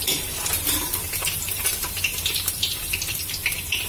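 Hot oil in a kadai crackling and sizzling with irregular pops as fried paneer cubes are scooped out with a perforated metal ladle, with a clink near the start.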